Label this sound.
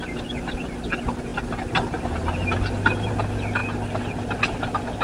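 horse hooves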